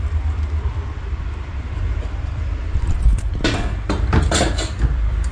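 Handling noise: a steady low rumble, then several short scrapes and rustles in the second half.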